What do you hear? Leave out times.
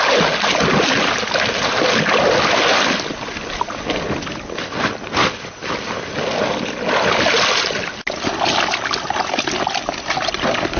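Shallow stream water splashing and sloshing as a woven plastic sack is swished and dipped through it, in irregular bursts.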